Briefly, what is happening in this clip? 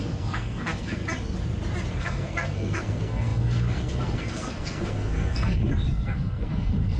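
Ducks quacking, a rapid run of short calls.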